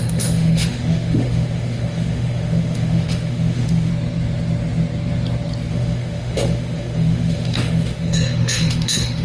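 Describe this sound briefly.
A kitten eating fish from a plastic tub.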